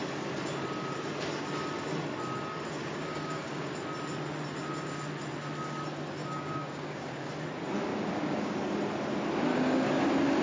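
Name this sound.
garbage truck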